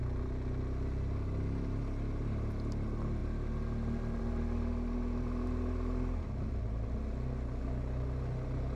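BMW R1200GS boxer-twin engine running under way, heard from the bike. Its note changes about six seconds in, then settles again.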